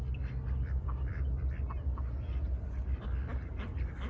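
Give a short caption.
Ducks quacking in a run of short calls, scattered and overlapping, over a steady low rumble.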